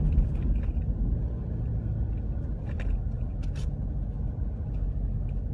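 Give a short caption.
Mitsubishi Pajero Sport SUV driving across a ploughed field, its engine a steady low rumble, with a few sharp clicks now and then.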